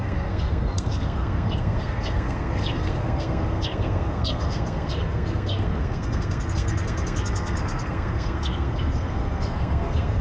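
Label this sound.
bird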